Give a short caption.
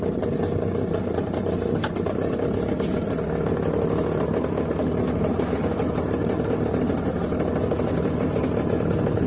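Outboard motor running steadily at low trolling speed.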